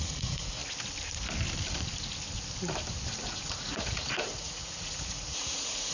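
Food sizzling faintly on a charcoal barbecue grill, with a few sharp clicks and knocks from metal tongs and a knife on a wooden board. Near the end, soy sauce is poured into a hot cast-iron skillet of bamboo shoots and the sizzle grows louder.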